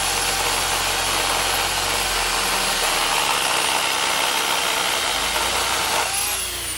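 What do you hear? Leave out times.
Bosch electric chainsaw cutting through dead branches.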